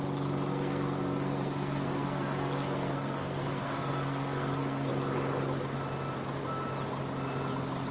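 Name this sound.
light aircraft engine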